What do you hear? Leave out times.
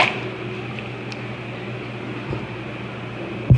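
Hardcover picture book handled on a tabletop.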